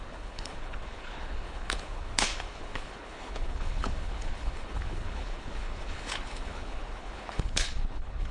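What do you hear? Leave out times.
Firewood being split on a wooden chopping block: a run of sharp, irregular chopping strikes with wood cracking apart.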